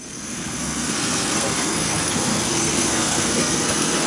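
Steady airliner cabin noise, an even hum and rush from the plane's air and engines, fading in over about the first second.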